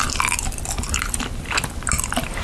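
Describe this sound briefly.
Close-miked crunching of fried tteok (Korean rice-cake stick).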